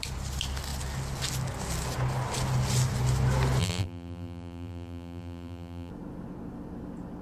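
Outdoor street ambience: a low steady rumble with two sharp clicks about half a second in. About three and a half seconds in it cuts off abruptly to quieter indoor room tone.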